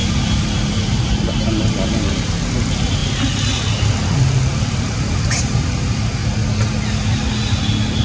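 Steady low rumble with a faint constant hum, with brief faint voices about one and a half and four seconds in.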